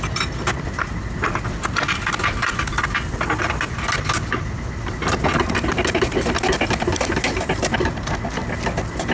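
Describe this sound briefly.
Hydraulic floor jack being positioned and pumped to lift a car: a run of irregular metallic clicks and clanks.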